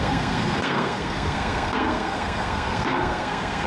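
Hay wagon rolling along, a steady low rumble with a sharp knock about once a second.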